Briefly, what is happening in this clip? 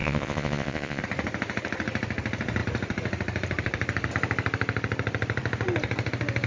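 An engine running steadily, with a fast, even chugging beat.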